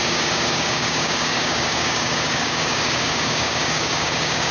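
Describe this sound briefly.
Large band sawmill running steadily, its blade sawing through a trembesi (rain tree) log.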